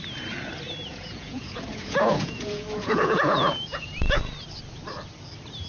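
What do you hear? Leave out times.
African wild dogs giving short high-pitched twittering calls, mixed with louder yelping and snarling bursts from the fight with a lion.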